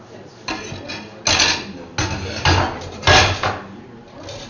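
Metal tools and parts knocking and clattering on a workbench: about five or six loud sharp clanks over about three seconds, starting about a second in, the loudest near the end.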